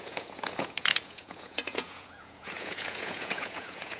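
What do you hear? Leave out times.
Foam packing peanuts and a cardboard box rustling and crinkling as hands dig through them, with a few sharp clicks and taps.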